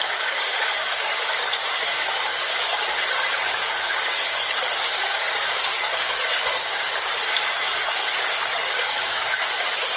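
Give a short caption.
Waterfall: water pouring and splashing in a steady, even rush, mostly high hiss with almost no low rumble.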